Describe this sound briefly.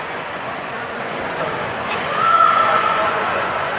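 Rink-side spectators at a short-track speed-skating race shouting and cheering.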